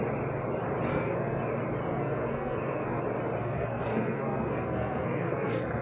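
A steady, unbroken mechanical drone: a rushing noise with a low hum underneath, holding an even level throughout.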